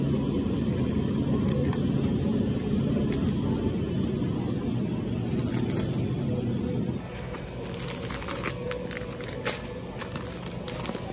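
Plastic-wrapped groceries crinkling and rustling as they are picked up and dropped into a wire shopping cart, over a steady low store background noise. About seven seconds in the background drops and a quick run of sharp rustles and clicks follows.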